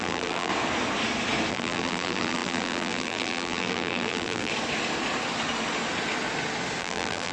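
Steady mechanical noise of factory machinery running: an even hum with a rushing hiss and no distinct knocks or strokes.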